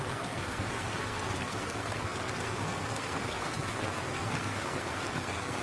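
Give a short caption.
Water showering down like heavy rain from a hose-fed artificial rain shower, a steady even hiss of falling drops.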